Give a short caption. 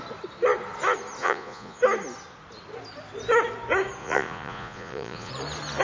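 A dog barking in short, high-pitched yaps, about a dozen of them in quick clusters of two or three.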